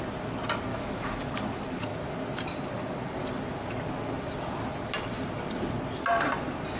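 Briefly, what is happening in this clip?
Scattered clinks of a metal ladle and tongs against stainless-steel noodle bowls.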